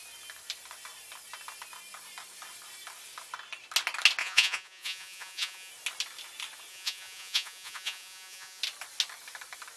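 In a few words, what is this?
spray can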